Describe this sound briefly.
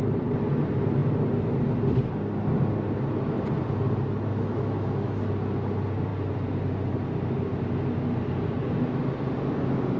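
Toyota GR Yaris's turbocharged 1.6-litre three-cylinder engine running steadily at light load as the car slows at motorway speed, heard from inside the cabin with tyre and wind noise.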